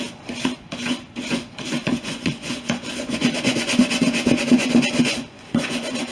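Soft leather brush scrubbing the grained Epi leather of a Louis Vuitton bag, wet with liquid glycerin saddle soap, in repeated back-and-forth strokes. The strokes are slower at first and quicken about two seconds in, with a brief stop near the end.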